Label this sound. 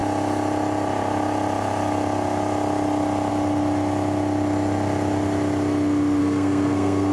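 tractor engine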